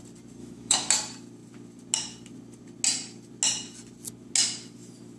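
A metal spoon clinking and scraping against bowls as diced fruit is spooned from a plastic bowl into a serving bowl: about seven sharp, irregularly spaced clinks.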